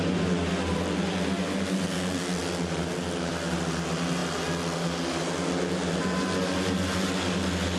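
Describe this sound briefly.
Four speedway motorcycles racing, their 500cc single-cylinder methanol engines running hard in a dense, continuous drone.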